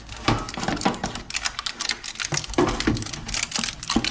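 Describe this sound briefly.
Baking parchment crinkling and rustling, with many light clicks and knocks, as a paper-lined loaf is lifted out of an air-fryer oven and set on a wire cooling rack. It goes quieter for a moment.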